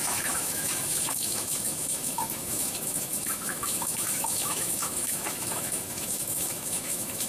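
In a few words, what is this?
hand washing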